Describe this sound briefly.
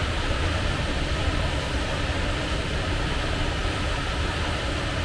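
A steady low rumble with an even hiss above it, with no breaks or distinct events.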